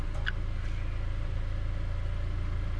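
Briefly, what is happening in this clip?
2016 Mazda 6's 2.5-litre four-cylinder engine idling steadily.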